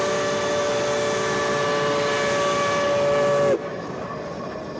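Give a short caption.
Climax geared steam locomotive's chime whistle sounding several tones at once.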